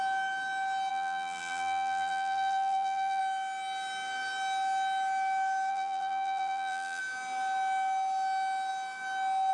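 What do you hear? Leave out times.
Federal Signal 2001-130 electromechanical outdoor warning siren sounding its steady Alert tone. The pitch holds level throughout.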